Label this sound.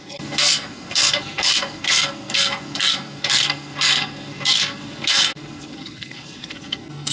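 ratchet wrench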